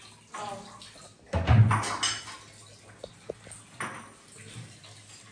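Dishes and utensils being handled in a kitchen: a loud clatter with a dull knock about one and a half seconds in, then a few light clinks, over water running at the sink.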